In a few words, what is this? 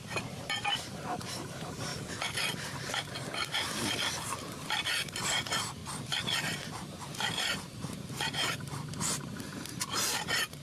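cleaver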